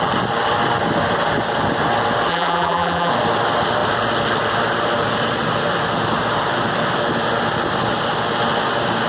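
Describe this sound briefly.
Sikorsky S-76 helicopter's twin turbine engines running steadily with the main rotor turning while it stands on the ground, ahead of lift-off.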